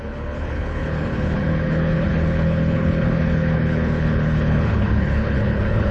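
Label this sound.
motorcycle engine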